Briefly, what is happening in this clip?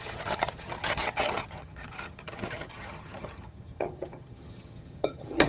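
Eggs being cracked one at a time on a glass mixing bowl.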